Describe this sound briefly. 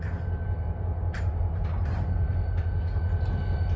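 Diesel locomotive and its freight cars rolling slowly past: a low, steady rumble that grows louder.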